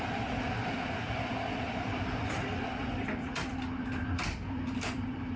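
Moving passenger train heard from inside the carriage: a steady rumble with a low hum, and four sharp knocks about two to four and a half seconds in, the third the loudest.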